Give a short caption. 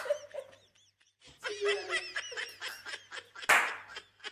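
Two people laughing in bouts.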